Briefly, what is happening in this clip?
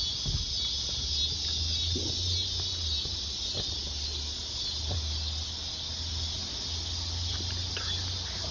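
Evening chorus of insects, a steady high-pitched pulsing buzz, with a low hum underneath.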